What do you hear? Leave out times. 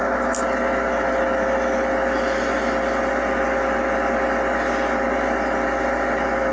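Steady hum with several held tones, one stronger than the rest, coming through a television's speaker.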